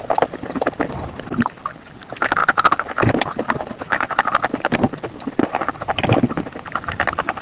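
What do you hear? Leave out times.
Slate pencils being bitten and chewed close to the mouth: bursts of crisp crunching and clicking, one chewing run after another.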